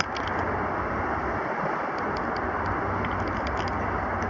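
Steady low rumble and hiss of a distant approaching diesel-hauled coal train mixed with open-air ambience, with a few sharp handling clicks right at the start.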